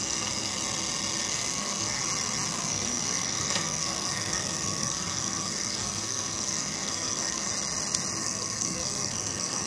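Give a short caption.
Märklin 36240 model steam locomotive running slowly along the track: a steady whir and hiss from its motor, gearing and wheels on the rails, with a couple of faint clicks.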